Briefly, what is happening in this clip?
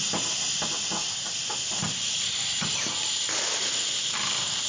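Pneumatic pop rivet gun setting rivets.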